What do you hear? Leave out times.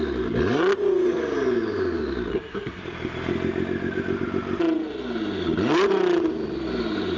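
2009 Nissan GT-R's twin-turbo V6 with a full Armytrix exhaust, revved while parked on a pops-and-bangs map.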